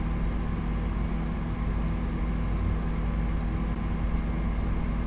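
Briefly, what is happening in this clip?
A steady, dense droning noise with several held tones, heaviest in the bass and wavering in loudness.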